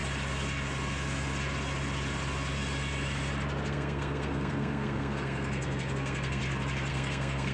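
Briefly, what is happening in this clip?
Engine-driven Frick sawmill running at steady speed, its engine's drone unbroken throughout.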